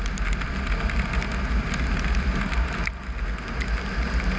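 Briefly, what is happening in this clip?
Triumph Tiger 955i three-cylinder motorcycle riding steadily along a gravel road, heard as continuous wind buffeting on the microphone mixed with engine noise and the tyres on loose gravel.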